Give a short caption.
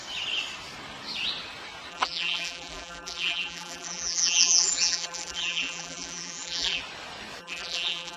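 Songbirds singing.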